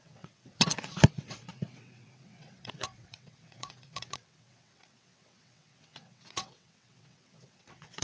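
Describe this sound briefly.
Handling noise from a handheld camera being moved about.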